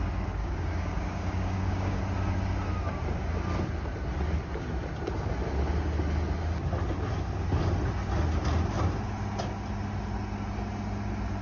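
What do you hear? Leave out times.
Heavy diesel engines of dump trucks and a bulldozer running steadily.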